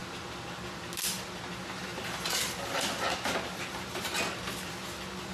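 Cardboard box and packaging being handled and opened: scattered scraping and crackling rustles, with a sharp crackle about a second in and a cluster of them in the middle, over a faint steady low hum.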